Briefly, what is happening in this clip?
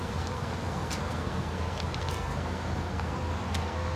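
Steady low rumble of road traffic or running engines.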